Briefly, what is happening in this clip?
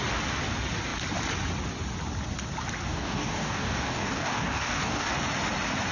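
Sea surf: waves breaking and washing up the beach.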